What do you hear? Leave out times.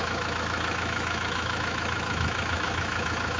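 Kubota M6040 tractor's diesel engine running steadily at idle.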